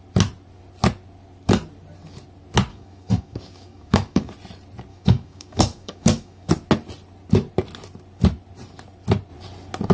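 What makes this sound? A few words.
slime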